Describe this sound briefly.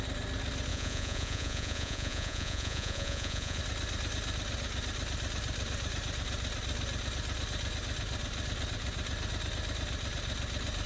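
Triumph Scrambler 1200XE's 1200 cc parallel-twin engine running with a low, steady note.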